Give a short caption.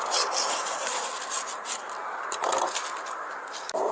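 Paper seed packets rustling and scraping as one is slit open with a snap-off utility knife.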